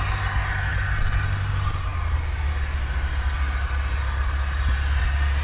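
Propeller aircraft engine running with a steady low drone, its note shifting lower about one and a half seconds in.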